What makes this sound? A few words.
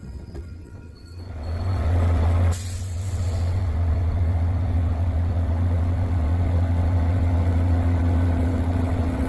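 diesel locomotive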